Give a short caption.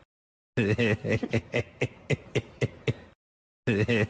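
A man's giggling laugh in quick 'heh-heh-heh' pulses.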